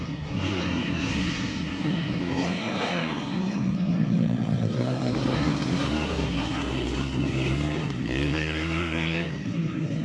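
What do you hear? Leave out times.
Motocross bike engines revving hard, pitch climbing and dropping again and again as the bikes accelerate and shift on the dirt track.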